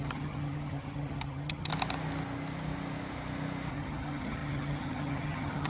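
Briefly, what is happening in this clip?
Steady engine hum.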